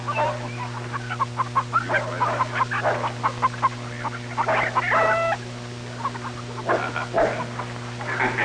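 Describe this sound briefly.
Chickens clucking in short scattered calls.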